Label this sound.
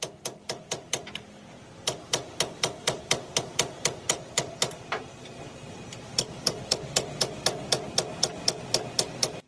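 hammer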